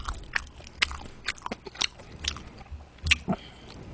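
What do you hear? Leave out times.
Close-miked chewing of a mouthful of steamed dumplings (mandu).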